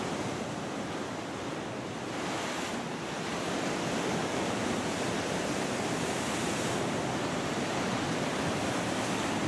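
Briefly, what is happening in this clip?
Rough sea breaking and surging against a stone seawall.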